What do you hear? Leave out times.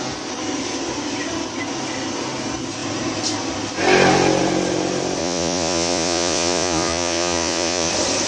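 A steady low hum under street-side clatter.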